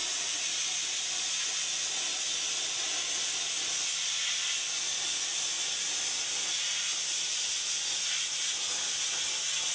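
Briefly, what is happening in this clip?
AC TIG welding arc on aluminum plate, a steady hiss.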